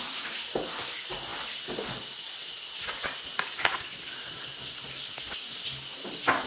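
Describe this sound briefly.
Rubber floor squeegee worked over wet ceramic tiles.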